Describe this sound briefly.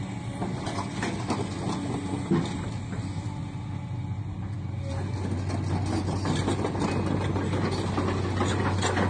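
JCB 380 tracked excavator's diesel engine running steadily under working load.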